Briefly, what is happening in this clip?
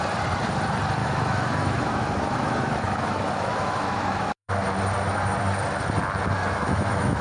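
Helicopter flying low overhead and coming in to land, its rotor and engines making a loud, steady noise.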